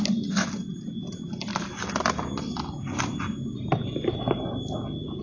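Foam AC-cleaner crackling and popping as it breaks down inside the evaporator housing: irregular fine crackles and small clicks over a low hum, with a brief hiss at the start.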